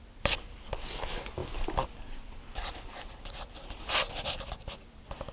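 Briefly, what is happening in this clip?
Samsung WF9700N3W front-loading washing machine on its wool cycle.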